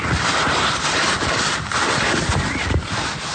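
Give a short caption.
Paper towel rustling and rubbing against a motorcycle's chrome front fork tube, with a few light knocks from handling.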